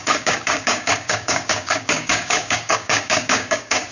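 Wire hand whisk beating a runny chocolate batter in a plastic bowl: quick, even strokes, about six a second.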